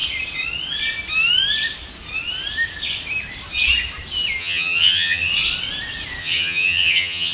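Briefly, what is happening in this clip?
Songbirds chirping and whistling: many short, rising notes repeated constantly, several calls overlapping.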